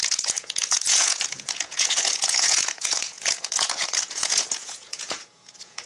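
Foil wrapper of a Magic: The Gathering booster pack crinkling and tearing as hands pull it open and work the cards out, a dense crackle that stops about five and a half seconds in.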